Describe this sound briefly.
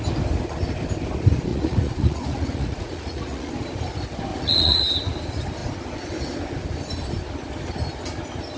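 Special express train 31 rumbling low as it pulls away down the line, the sound slowly fading.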